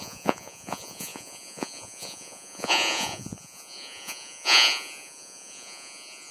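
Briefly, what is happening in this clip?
Footsteps and the rustle of plants brushing past as someone walks through a banana grove.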